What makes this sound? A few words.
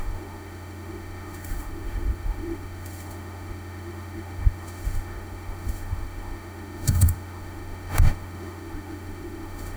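computer mouse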